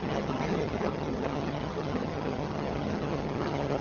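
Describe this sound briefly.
UH-60 Black Hawk helicopter hovering low overhead: steady rotor and twin turboshaft engine noise, with the rotor downwash buffeting the microphone.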